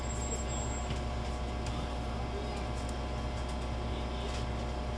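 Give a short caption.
DAF diesel engine of a Solaris Urbino 18 IV articulated bus running steadily, its drone holding one unchanging pitch.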